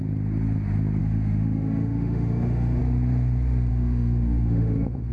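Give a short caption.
A 2009 Chevy Cobalt SS's turbocharged 2.0-litre four-cylinder running through a muffler-deleted 3-inch straight-pipe exhaust, heard right at the tailpipe. The revs climb and drop back several times.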